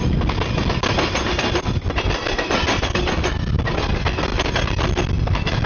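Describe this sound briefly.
Freight train covered hopper cars rolling past close by: a steady low rumble of steel wheels on the rails, with rapid clicks and clanks throughout.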